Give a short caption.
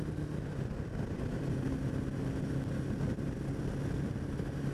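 Suzuki Bandit motorcycle engine running at a steady cruise, heard from the rider's seat.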